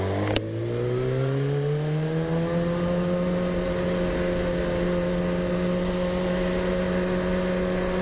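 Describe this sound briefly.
Sport motorcycle engine pulling hard under wind rush.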